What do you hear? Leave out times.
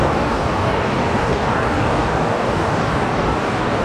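River water rushing over rocks and rapids, a steady rushing noise.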